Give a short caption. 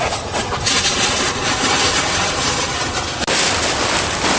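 Rustling of nylon sleeping gear being handled and shaken out on a crinkly reflective ground sheet.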